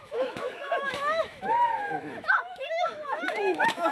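Several excited children's and adults' voices shouting and laughing over each other during a water balloon fight. A couple of short sharp sounds stand out, one about halfway and one near the end.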